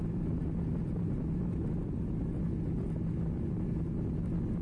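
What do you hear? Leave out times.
Boeing 777-300ER's GE90 jet engines spooling up to takeoff thrust, heard from inside the cabin.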